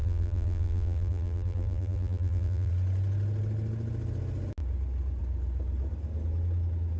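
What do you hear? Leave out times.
Dodge Dart hot rod's engine heard from the car as it drives: a loud, steady low drone.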